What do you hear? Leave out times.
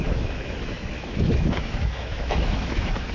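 Mountain bike rolling down a dirt trail: tyre noise on dirt and rocks with frequent knocks and rattles from the bike over bumps, and wind on the camera microphone.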